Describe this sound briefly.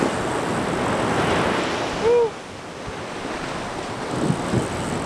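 Surf washing on the beach.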